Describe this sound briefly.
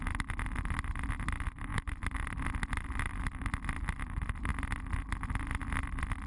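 Road noise from a bicycle rolling over rough asphalt, picked up through a handlebar-mounted GoPro Hero: a loud, steady rumble with many small rattling knocks from vibration.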